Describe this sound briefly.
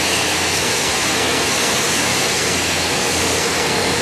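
Loud, steady machinery noise of a hot-fill juice bottling line: a continuous roar with a low hum underneath.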